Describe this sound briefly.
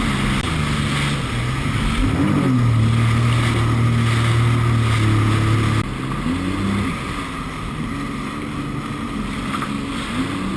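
Sea-Doo RXT 260iS jet ski's supercharged three-cylinder four-stroke engine running at speed, its pitch rising and falling again and again as the throttle is opened and eased off, over a steady rush of water and wind.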